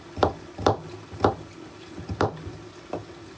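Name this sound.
potato cutting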